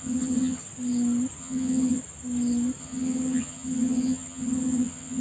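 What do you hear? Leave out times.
Quail (puyuh) calling.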